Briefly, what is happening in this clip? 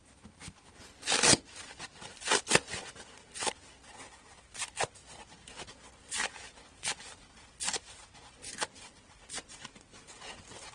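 Soft foam kitchen sponge torn apart by hand.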